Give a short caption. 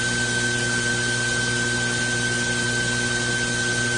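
Steady electrical hum and hiss with a constant high whine above it: the recording's own noise floor, with no other sound.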